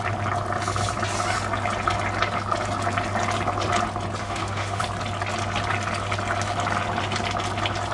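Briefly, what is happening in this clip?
Tomato sauce simmering in a pot, a steady bubbling and fine crackling, over a constant low hum.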